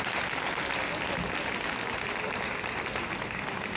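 Audience clapping, thinning out and fading away.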